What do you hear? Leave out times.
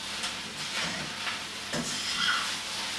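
Fried rice sizzling in a hot wok as it is stir-fried, with a spatula scraping and knocking against the pan now and then.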